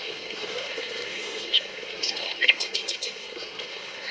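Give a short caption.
Several songbirds singing and calling at once, with many short chirps and quick trills coming and going, over a steady low rush of flowing water from a brook.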